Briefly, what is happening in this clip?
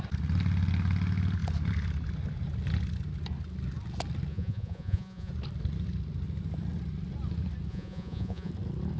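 Steady low rumble of dirt bike engines running.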